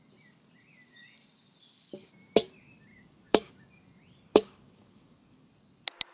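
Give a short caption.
Birds chirping.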